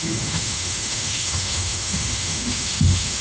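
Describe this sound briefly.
Kitchen tap running steadily into the sink while zucchini are rubbed clean under the stream.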